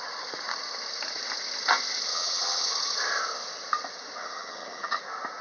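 Metal clinks of a lid lifter catching on the lid and bail of a cast-iron Dutch oven, a few separate clicks with the sharpest about one and a half seconds in, over a steady high hiss that swells and fades in the middle.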